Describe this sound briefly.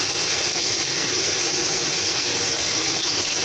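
Pork chops frying in a wok, a steady faint sizzle with a few sharp pops.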